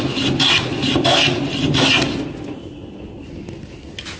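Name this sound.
woodworking hand tool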